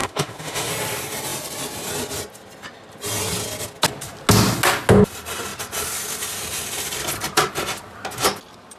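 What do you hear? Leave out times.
Rigid foil-faced foam insulation panels being handled and fitted by hand: irregular rubbing and scraping of board against board and wall, with several sharper knocks as the panels are set down.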